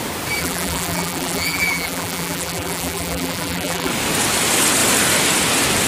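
Steady hissing outdoor background noise that swells louder about two-thirds of the way through, with a few faint, short, high chirps in the first two seconds.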